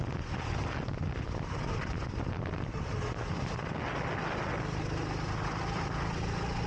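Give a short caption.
Rental kart engine heard onboard at racing speed, running hard for a whole lap section. Its note drops and rises again several times as the kart slows for corners and accelerates out of them.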